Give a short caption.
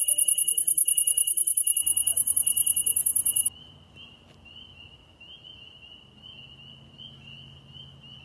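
Night insects.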